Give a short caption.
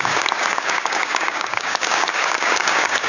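A large audience applauding, with dense steady clapping from many hands.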